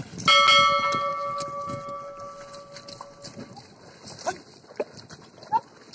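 A bell struck once, a clear metallic ring that starts suddenly and fades away over about three seconds.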